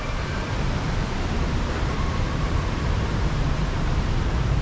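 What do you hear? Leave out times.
Steady road traffic noise: a continuous low rumble with a hiss over it from cars idling and moving along a busy kerbside road.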